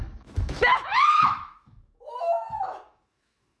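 A few sharp thumps, then a woman screams in fright with a loud rising scream, followed by a second, shorter cry.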